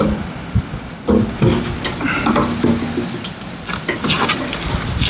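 Clunks and light knocks of a Suzuki SV650 fuel tank being lifted off the frame and handled, the loudest two close together about one and a half seconds in. Faint bird chirps sound in the background.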